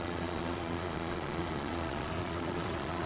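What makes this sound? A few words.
construction machinery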